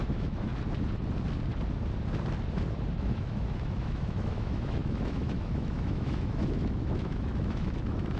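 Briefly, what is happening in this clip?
Loud, steady wind buffeting on the microphone over a low rumble, running without a break.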